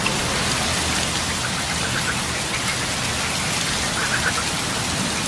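Rain falling steadily on open water, an even hiss.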